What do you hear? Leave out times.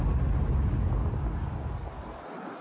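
Wind buffeting the microphone with a loud, uneven low rumble over the noise of the waterfront.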